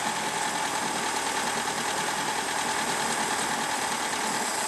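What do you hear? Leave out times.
Boat's inline-four 3.0-litre engine running steadily at fast idle while fogging oil is fed through its carburetor. The owner thinks the engine has a slight bottom-end noise.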